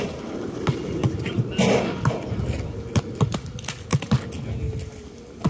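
A basketball bouncing on a hard court amid players' footsteps, heard as a series of sharp, irregularly spaced knocks, with a brief scuff about one and a half seconds in.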